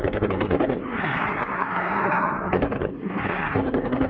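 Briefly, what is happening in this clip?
Water-cooled Browning machine gun firing long strings of rapid automatic fire, broken by a few brief pauses.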